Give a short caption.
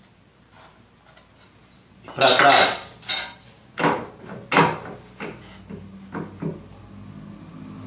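A few knocks and clatters of wood and tools being handled.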